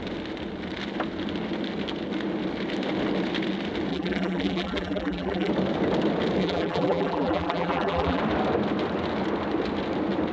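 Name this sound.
lava flow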